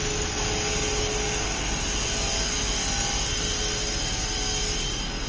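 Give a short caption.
Cooling tower running: a steady mechanical rush of fan and falling water, with a few faint steady tones over a low rumble.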